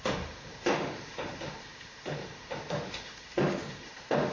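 Chopped onions and green garlic sizzling in hot oil in a metal pot as they sauté, with a spoon scraping through them in repeated strokes, about one every half second to second; the last two strokes are the loudest.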